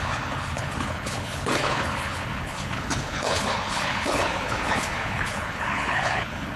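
Tennis ball being hit with racquets and bouncing on an indoor hard court during a rally: a handful of sharp pops, the loudest a little under two seconds in and about three and a half seconds in.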